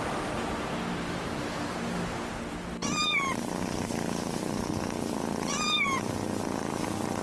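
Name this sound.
cat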